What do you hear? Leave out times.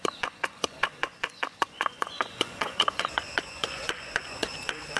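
Wooden pestle pounding peppercorns in a stone mortar.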